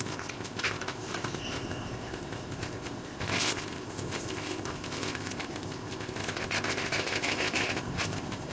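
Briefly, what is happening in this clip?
Clicks, taps and rustles of hands working with a wire whisk in a stainless-steel bowl of flour and handling ingredient containers.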